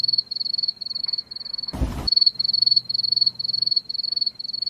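Cricket chirping: a steady high chirp repeating about twice a second that stops abruptly near the end, with one heavy boom about one and a half seconds in.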